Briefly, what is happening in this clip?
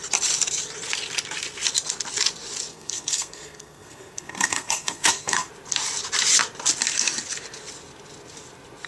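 Scallop border punch snapping through a strip of designer paper: sharp clicks in three bouts, mixed with the rustle of the paper being slid along to line up the next scallop.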